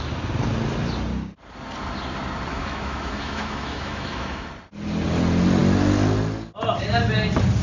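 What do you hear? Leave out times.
A run of short clips with outdoor street and traffic noise and some voices, ending with a knife knocking sharply on a cutting board as onions are sliced.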